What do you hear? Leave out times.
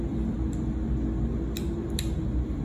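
Small, irregular clicks and ticks of paper being handled and lifted off a glass candle jar, over a steady low background hum.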